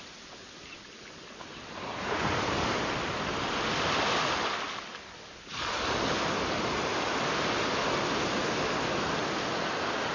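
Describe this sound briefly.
Small waves breaking on a sand beach close by and washing up and back, rising and falling in long surges with quieter lulls between them.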